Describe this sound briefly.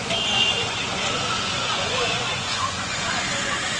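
Street traffic noise, with motor scooters and vehicles passing, and indistinct voices of a crowd in the background.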